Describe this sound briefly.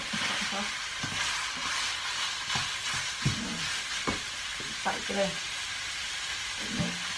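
Minced pork stir-frying in a hot frying pan: a steady sizzle.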